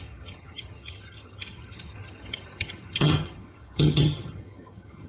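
Precision screwdriver backing the Phillips screws out of the back of a brass lock cylinder: a string of faint small clicks and scrapes, then two louder knocks a little over three and four seconds in.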